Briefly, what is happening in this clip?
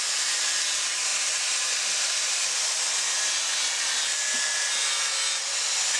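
Electric angle grinder with its disc grinding into a block of monkeypod wood, a steady loud grinding noise with the motor's whine wavering in pitch.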